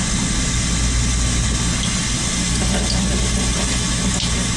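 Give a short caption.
Tap water running steadily into a stainless steel sink while small fish are gutted and rinsed by hand, with a few light clicks.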